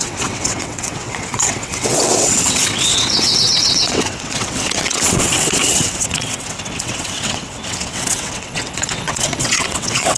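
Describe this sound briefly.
Dogs eating small hand-fed treats: scattered crunching and chewing clicks with sniffing and mouth noises, a few louder bursts among them.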